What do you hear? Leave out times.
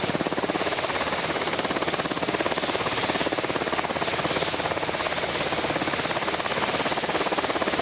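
Sikorsky VH-60 Marine One helicopter running on the ground with its main rotor turning, a steady rushing turbine-and-rotor noise with a thin high whine.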